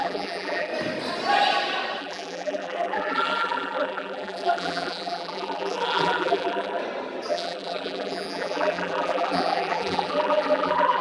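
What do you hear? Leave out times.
A basketball game in a large gym: a ball dribbled and bouncing on the court amid shouting voices of players and spectators, with the echo of the hall.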